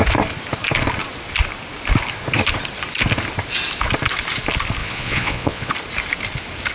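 Footsteps on a trail of loose, flat broken stones: irregular crunches and clinks of shifting rock, two or three steps a second.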